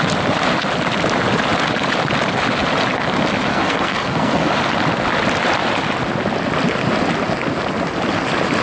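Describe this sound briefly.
Geothermal mud pots and gas vents bubbling and hissing: a steady rush dotted with many small pops.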